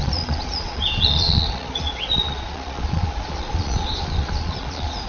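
Forest songbirds singing: a quick run of high chirps and short whistled phrases throughout, under a low rumble on the microphone.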